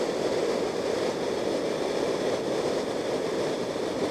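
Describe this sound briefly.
Water of the Aveyron river rushing over a low weir: a steady, even rushing sound.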